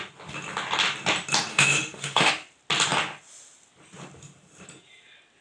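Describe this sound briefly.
Slate pencils clattering against one another and against small terracotta clay pots as a hand rummages through the pile, in three bouts of rapid clicks and knocks.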